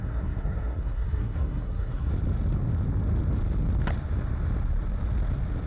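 Wind rushing over the camera microphone on top of the Bajaj Pulsar NS125's single-cylinder 125 cc engine, held at full throttle at about 110 km/h and still gaining speed slowly near its top speed. There is a single sharp click about three and a half seconds in.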